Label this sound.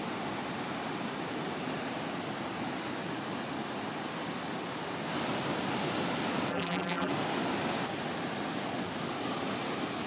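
surf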